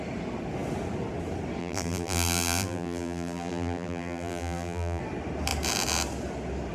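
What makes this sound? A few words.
welding arc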